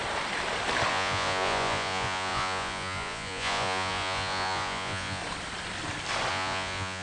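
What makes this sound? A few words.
water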